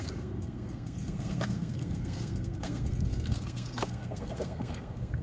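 Bicycle rolling along an asphalt street: a steady low rumble from the tyres and air moving past, with scattered light clicks and rattles.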